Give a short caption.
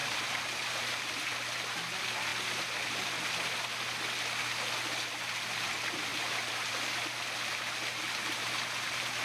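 Small rock-garden waterfall splashing steadily into a koi pond, a constant, even sound of falling water.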